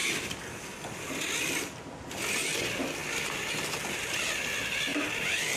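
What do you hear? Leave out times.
Small DC gear motors of a Tamiya tracked robot chassis whining and its plastic tracks clattering as it drives, starting, stopping and turning in short runs. The motor whine rises and falls in pitch with speed, and there are brief pauses between runs.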